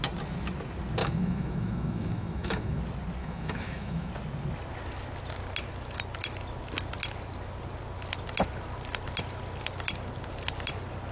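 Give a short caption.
Split pine kindling catching in a small steel fire pit, crackling. A cluster of clicks over a low rustle comes first.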